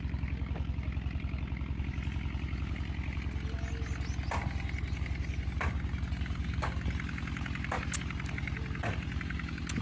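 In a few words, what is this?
mattock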